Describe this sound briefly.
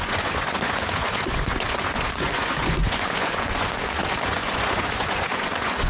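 Rain pattering steadily on a nylon tarp shelter, a dense hiss of many small drop ticks.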